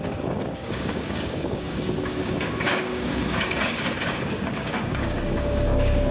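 Hitachi excavator running while it works a demolition grapple against a masonry wall, with one sharp knock about two and a half seconds in. Near the end a train starts to rumble in, a low rumble with a steady whine over it.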